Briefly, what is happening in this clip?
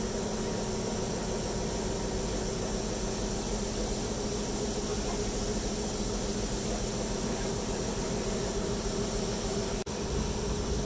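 Sri Lanka Railways Class B1A steam locomotive standing at the platform in steam: a steady hiss with a low rumble underneath.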